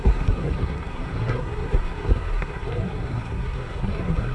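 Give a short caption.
Wind buffeting a handlebar-mounted action camera on a Yeti mountain bike riding a gravelly dirt trail, over the rolling noise and small clicks and rattles of the tyres and bike on the loose surface.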